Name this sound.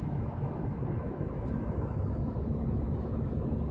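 airplane cabin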